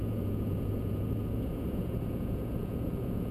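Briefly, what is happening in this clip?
A vehicle driving on a snow-covered road: a steady low engine hum over continuous tyre and road noise.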